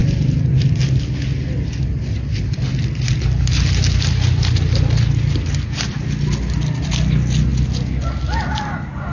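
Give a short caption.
Scattered rustling and crunching of dry leaves and twigs under feet and dogs' paws.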